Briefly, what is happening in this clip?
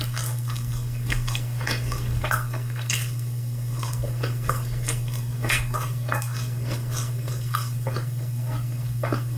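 Close-miked biting and chewing of sauced boneless fried chicken, with scattered sharp mouth clicks and wet chewing noises over a steady low hum.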